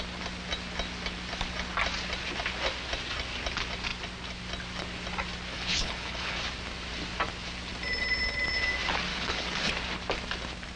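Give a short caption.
Old film soundtrack hiss and mains hum with frequent crackles.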